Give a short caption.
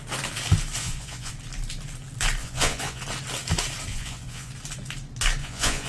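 Trading-card pack wrappers crinkling and tearing as packs are opened, with cards handled and shuffled. The rustling is continuous and broken by many short, sharp clicks.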